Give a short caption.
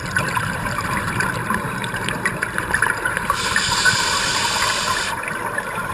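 A scuba diver breathing through a regulator underwater.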